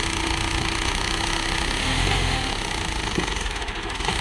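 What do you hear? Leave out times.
Swaraj tractors' diesel engines working hard in deep sand while a tractor hauls a trailer, the wheels digging in. The engine note rises and falls several times as the load comes and goes.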